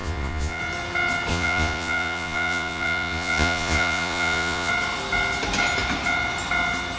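Level-crossing warning bell ringing in a fast, steady ding-ding pattern, starting under a second in, while a Hiroshima Electric Railway low-floor articulated tram rumbles across the crossing with a few knocks of wheels over rail joints.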